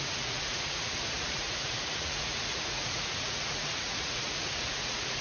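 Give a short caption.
Steady rain falling on trees, lawn and a wet driveway, an even hiss.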